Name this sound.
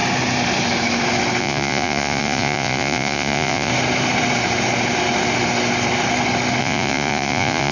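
tractor engine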